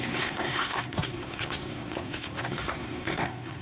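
Paper booklets and a thin card sleeve rustling and scraping as they are pushed back into the sleeve, with scattered crinkles and small taps.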